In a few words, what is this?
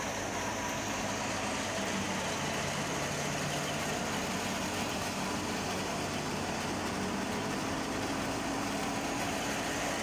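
wheat thresher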